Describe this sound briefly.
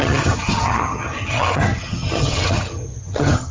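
Chopped greens being scraped off a cutting board into a cast-iron skillet: irregular knocks and scrapes of the board and a metal spoon against the pan.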